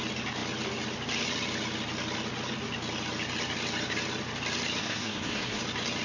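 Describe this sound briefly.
Backhoe's engine running steadily.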